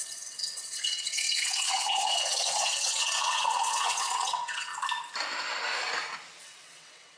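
Cold-brewed black tea poured from a plastic bottle into a glass, splashing and gurgling, the pitch rising as the glass fills. The pour stops about five seconds in, followed by a second, shorter rush of noise.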